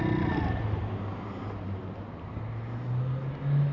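Pit bike's YX 160cc single-cylinder four-stroke engine coming off the throttle as the bike slows to park. Its note drops in the first second and it then runs low and steady.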